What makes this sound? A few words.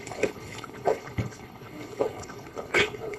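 simmering pot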